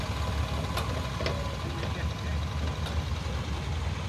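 Sonalika DI 50 tractor's diesel engine running steadily at low revs as it pulls away with its tipping trailer after unloading soil.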